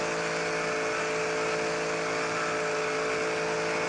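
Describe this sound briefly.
Radio-controlled helicopter's motor and rotors running at a constant speed, heard from a camera mounted on the helicopter: a steady whine whose pitch does not change.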